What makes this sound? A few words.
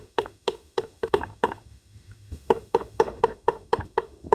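knife chopping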